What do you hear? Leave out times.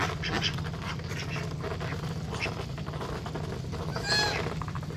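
Domestic ducks and geese feeding from a metal tray: a steady patter of bills clicking and tapping on the tray, with a few loud calls scattered through.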